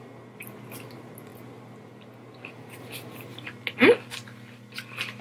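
A person chewing a mouthful of lettuce-wrapped burger: quiet, irregular small clicks and mouth sounds, with a brief "mm-hmm" about three and a half seconds in.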